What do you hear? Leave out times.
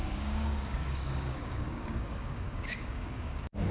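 City street traffic: vehicle engines running with a steady low rumble under road noise.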